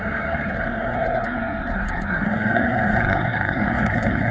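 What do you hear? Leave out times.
KTM 990 Supermoto R's V-twin engine running at low road speed on a winding descent.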